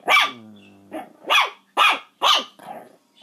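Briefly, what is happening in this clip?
Long-haired Chihuahua puppy barking: about six short, sharp, high yaps, irregularly spaced.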